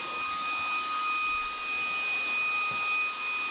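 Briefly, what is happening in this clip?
Shark cordless handheld vacuum running: a steady rush of air under a high motor whine.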